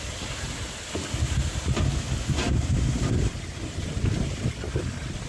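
Footsteps on a footbridge deck mixed with wind buffeting the microphone: an uneven low rumble, heaviest in the middle, with a few sharper steps.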